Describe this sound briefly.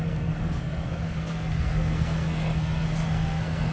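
Diesel engine of an SDLG E7150F wheel excavator running steadily as the machine digs in a sand pile, a low, even drone.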